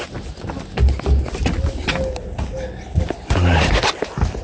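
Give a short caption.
Footsteps and handling knocks from a person walking while holding the phone.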